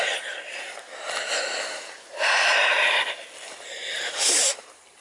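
A person breathing hard close to the microphone while walking: a few loud, hissing breaths, the last short and sharp near the end.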